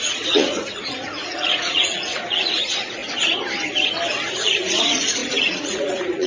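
A flock of caged budgerigars chirping and chattering together: a dense, unbroken mix of short high chirps over lower warbling calls.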